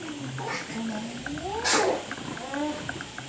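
A cat meowing several times, each call drawn out and rising then falling in pitch, with a brief noisy burst about one and a half seconds in. Under it runs a faint, regular gurgling of ink draining from an upturned bottle into an Epson L3150 EcoTank's ink tank.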